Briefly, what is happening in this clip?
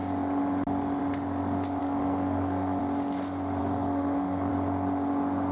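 Chainsaw running and cutting through brush.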